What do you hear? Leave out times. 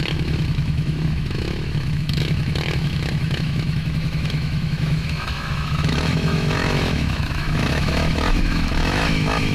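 Dirt bike engines running at low speed, a steady drone with other trail bikes around.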